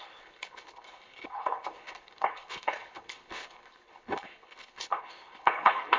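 A spoon stirring and scraping thick whey-protein paste in a bowl, with irregular clinks against the bowl's side. The clinks are sparse at first and come quicker near the end.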